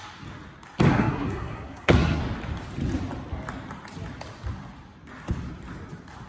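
Table tennis in a large hall: light clicks of the celluloid ball on the table and bats, and two loud thuds about a second and one and a half seconds in, each ringing on in the hall's echo.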